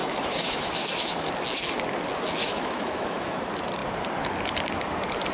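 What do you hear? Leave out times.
Steady rush of a flowing stream with a light breeze.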